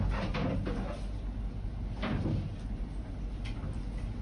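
A plastic spoon scraping and knocking in a plastic cup of jigarthanda, a few times near the start and again a little over two seconds in, over a steady low hum.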